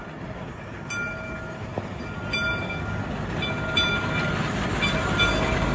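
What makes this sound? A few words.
steam locomotive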